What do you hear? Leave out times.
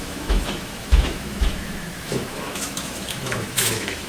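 A few soft knocks on a wooden table and faint handling noise as a plastic honey bottle is set down and a quesadilla is picked up and bitten, over a steady hiss.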